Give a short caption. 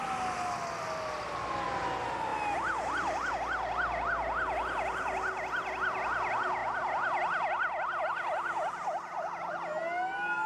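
Several fire engine sirens sounding at once as a column of fire trucks drives past. Long rising and falling wails overlap.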